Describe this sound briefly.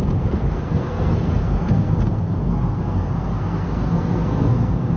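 Car pulling away from a standstill and driving on.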